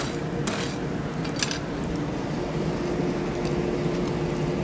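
Steady hum of a running blacksmith's forge, with a constant low tone, and three brief scraping clinks in the first two seconds as the hot steel is handled.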